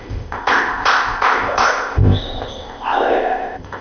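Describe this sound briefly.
Table tennis balls clicking repeatedly and irregularly off bats and table tops, with voices in the background.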